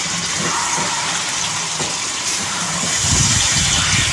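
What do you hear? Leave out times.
Marinated chicken sizzling in hot oil in a metal kadai, a steady hiss, while a spatula stirs the pieces.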